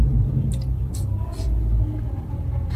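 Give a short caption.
A steady low rumble, with a few soft taps and rustles from a measuring tape, fabric and paper pattern pieces being handled.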